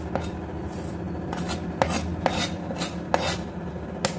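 Kitchen utensil clicking and scraping against a dish, about a dozen short irregular strokes, over a steady low hum.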